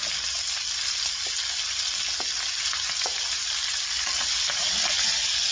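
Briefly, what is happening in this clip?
Chicken pieces sizzling as they brown in cooking oil in a pan, a steady frying hiss with scattered light clicks and taps as chopped onion is tipped in and stirred with a wooden spoon.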